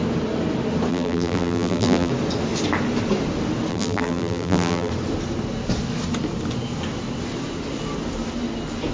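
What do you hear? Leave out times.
KONE MiniSpace traction elevator: lobby noise with scattered clicks while the car stands open.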